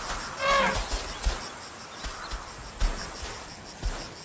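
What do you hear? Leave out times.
Young desert elephant calling.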